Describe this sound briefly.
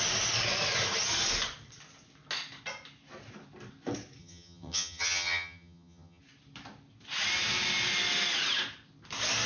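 Cordless drill driven into wooden slats in several bursts: a short one, another short one.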